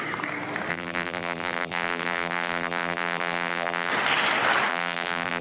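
Arena crowd applauding. The applause breaks out suddenly, builds over the first two seconds, then eases slightly near the end.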